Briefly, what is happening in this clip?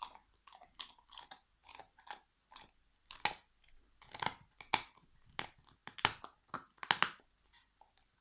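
Alaskan Malamute chewing a big turkey bone: irregular sharp crunches and cracks of bone between his teeth, coming in bursts with quieter gnawing between.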